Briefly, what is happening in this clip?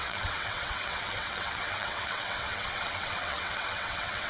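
Steady hiss of microphone and room noise.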